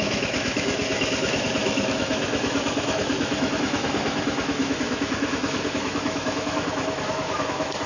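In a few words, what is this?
engine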